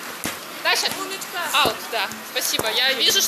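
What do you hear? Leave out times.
Beach volleyball being played.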